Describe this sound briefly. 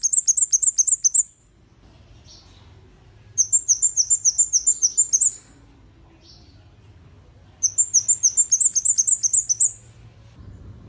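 Kemade kepala merah (a red-headed flowerpecker) singing.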